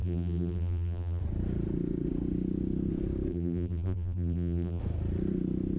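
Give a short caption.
Suzuki DR200's single-cylinder four-stroke engine running while riding along a trail, its note dipping briefly about half a dozen times as the revs drop and pick up again.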